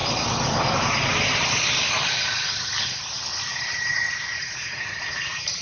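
A broad rushing noise swells over the first couple of seconds and slowly fades. A steady high insect tone runs underneath.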